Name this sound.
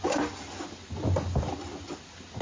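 wood chopping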